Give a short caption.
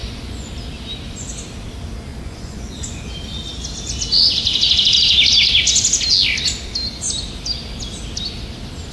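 A songbird singing.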